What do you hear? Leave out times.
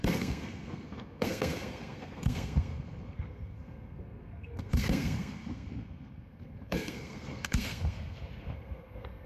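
A professional fireworks display going off at close range.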